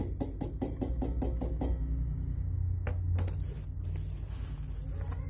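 Gas water heater's pulse igniter sparking in a rapid, regular run of clicks, about six or seven a second, with no flame catching because LPG is not reaching the burner. A couple of louder, separate clicks follow a little past the middle.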